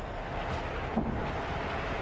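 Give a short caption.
Kenworth dump truck's diesel engine running steadily.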